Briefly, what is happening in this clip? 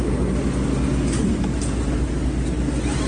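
Fully automatic bedsheet hemming sewing machine running.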